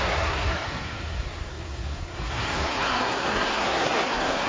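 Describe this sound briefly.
Small waves breaking and washing up a sandy beach.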